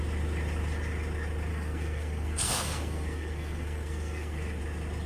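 A steady low mechanical hum, with one short, loud hiss a little under two and a half seconds in.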